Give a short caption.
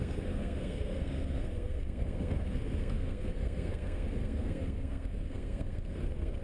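Land Rover driving slowly on a rough dirt track, heard from inside the cabin: a steady low rumble of engine and tyres on the dirt.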